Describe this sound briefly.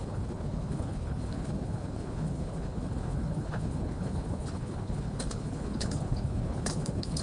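Steady low background rumble.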